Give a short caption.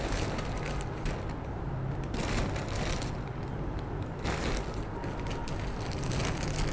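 Garments and their packaging rustling and crinkling as they are handled and sorted, in irregular bursts, over a steady low room hum.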